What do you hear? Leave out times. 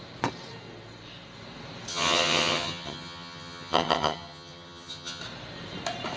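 Clinks and knocks of coffee-making equipment being handled on a café counter.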